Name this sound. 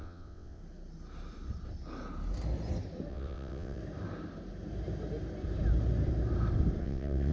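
Jeep engine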